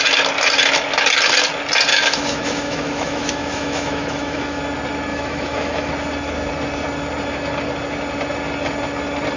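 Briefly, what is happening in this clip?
Magnif motorized coin sorter running, coins clattering and clicking through it as they are fed in and sorted into the tubes, over a steady motor hum.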